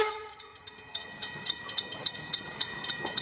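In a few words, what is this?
steam train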